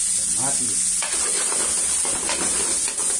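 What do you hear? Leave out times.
Chopped tomatoes and onions sizzling hard in hot oil in a frying pan over a high gas flame. A metal spoon stirs them and scrapes against the pan again and again.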